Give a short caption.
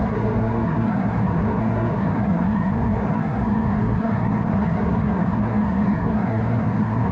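Steady machine hum, an even drone with a low buzz that does not change.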